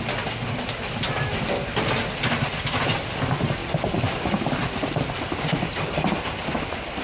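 Hoofbeats of a horse cantering across dry dirt ground: a quick, irregular run of thuds, strongest in the second half.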